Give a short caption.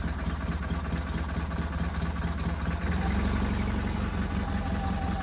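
John Deere 318 garden tractor's Onan flat-twin engine cold-starting on choke.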